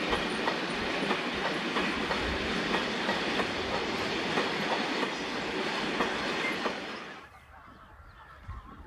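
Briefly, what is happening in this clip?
Diesel locomotive hauling a long freight train of covered wagons past, engine running and wheels rumbling over the rails.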